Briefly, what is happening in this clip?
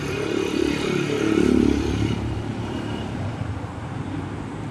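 Roadside city traffic: a steady hum of passing vehicles.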